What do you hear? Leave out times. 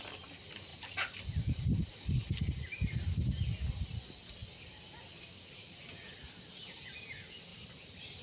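Steady high-pitched trilling of insects.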